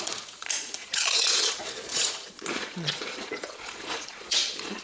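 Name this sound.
chewing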